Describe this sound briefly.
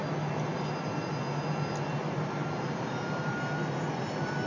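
Steady cabin roar of a Boeing 787 airliner in flight, jet engines and airflow heard from inside the cabin.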